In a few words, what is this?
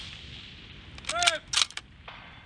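rifle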